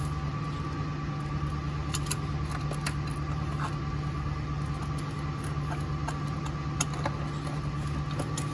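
Scattered small clicks, taps and rattles of hands and tools working hoses and fittings in a car's engine bay, over a steady low hum.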